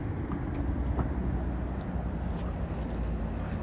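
Power liftgate of a 2016 GMC Acadia unlatching and rising under its electric motor: a steady low hum, with a couple of faint clicks in the first second or so.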